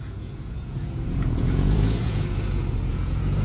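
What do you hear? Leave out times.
Motorcycle engines running at low speed, the revs rising and falling several times.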